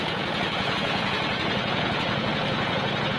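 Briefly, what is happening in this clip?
Sawmill running steadily, a constant mechanical drone with no pauses or changes in speed.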